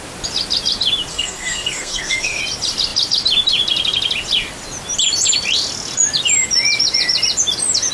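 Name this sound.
bird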